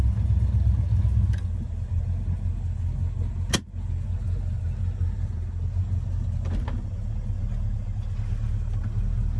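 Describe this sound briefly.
Carburetted Ford Windsor 351 (5.8 L) V8 marine engine running at a steady, higher speed.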